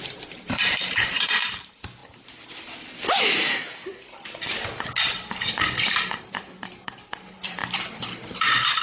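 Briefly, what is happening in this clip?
A metal fork clinking and scraping against a ceramic plate in scattered knocks and clatters.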